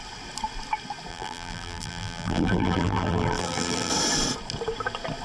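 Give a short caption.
A scuba diver breathing through an Atomic regulator underwater.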